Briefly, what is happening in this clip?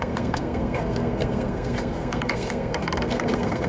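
Irregular hard-soled footsteps of several people tapping on a brick walkway, over a steady low hum.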